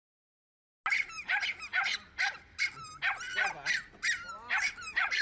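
Small dog yapping in quick, high-pitched barks, about three a second, starting about a second in after silence.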